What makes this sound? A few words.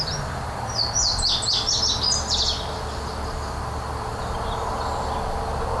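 songbird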